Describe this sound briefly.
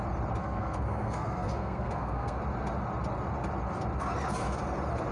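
Steady low rumbling noise, like a running engine or traffic.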